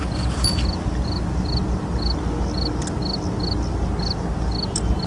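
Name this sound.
cricket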